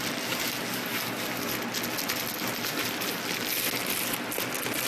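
Light crackling and rustling of packaging handled by hand: a bubble-wrap pouch and paper sheets, with one sharper click nearly three seconds in.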